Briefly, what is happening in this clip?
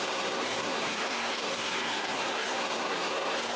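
Belt-driven wood chipper running on its electric motor: a loud, steady hum over a dense hiss.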